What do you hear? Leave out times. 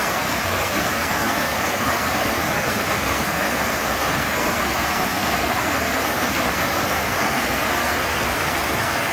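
Water of a shallow rocky creek flowing over stones and a small cascade, a steady rushing.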